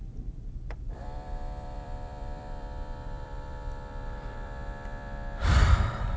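A short click, then a steady electric hum with many overtones sets in about a second in and holds. A person gives a loud sigh about five and a half seconds in.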